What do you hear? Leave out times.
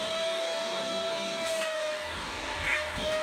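2001 Fantom Wildcat upright vacuum cleaner running with its brush roll on carpet: a steady motor whine.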